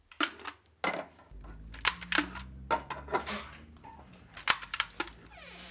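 A string of sharp, irregular clicks and knocks as a shop's glass door is handled and pushed open, ending in a short rising squeak as it swings. A low steady hum runs underneath from about one and a half seconds in.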